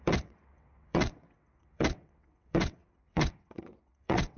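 Hammer blows smashing a smartphone lying on wooden boards: six sharp, evenly spaced strikes, a little under one a second, cracking the screen further. Lighter knocks follow the last two blows.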